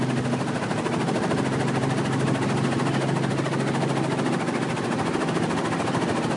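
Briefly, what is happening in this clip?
Helicopter engine and rotor noise heard from inside the cabin.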